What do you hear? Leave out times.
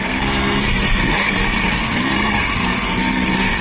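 Dirt bike engine running under the rider's throttle on a trail ride, its pitch rising and falling as it revs up and backs off. Several sharp knocks cut through.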